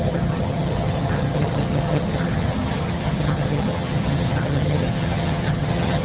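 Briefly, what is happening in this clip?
Tokyo Monorail 10000-series rubber-tyred straddle-beam train running along its guideway, heard from inside the front of the car: a steady low running drone.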